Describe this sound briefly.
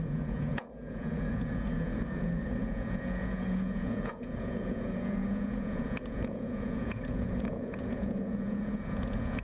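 Renault 5 GT Turbo's turbocharged four-cylinder engine driven hard, heard from inside the rally car's cabin. It is loud.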